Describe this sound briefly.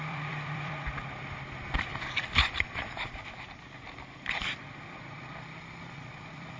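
Four-wheeler (ATV) engine running under way.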